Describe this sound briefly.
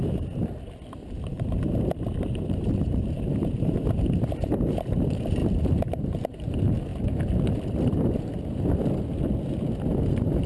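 Wind buffeting an action camera's microphone as a mountain bike rides a gravel dirt track, with the tyres crunching over stones and the bike rattling.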